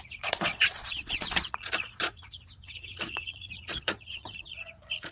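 Red Ranger broiler chicks, about two and a half weeks old, peeping in short high chirps, mixed with many short clicks and rustles.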